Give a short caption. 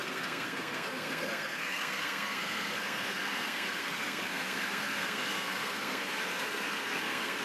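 Steady road, engine and drivetrain noise heard from under a 2004 Chevrolet Silverado 2500HD on the move, beside its spinning driveshaft at the transfer case. A faint whine dips and rises in pitch several times as the speed changes.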